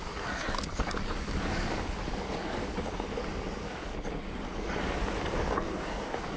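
Wind buffeting the microphone over the rumble of mountain bike tyres rolling on a dirt trail, with a few knocks and rattles from the bike.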